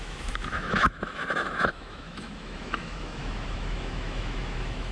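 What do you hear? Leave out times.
Steady rushing, bubbling noise of a mineral hot-spring pool, with wind rumble on the microphone.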